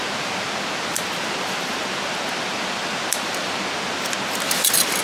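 Scissors snipping through a thin leather strap: two sharp single snips about two seconds apart, then a few quicker clicks near the end.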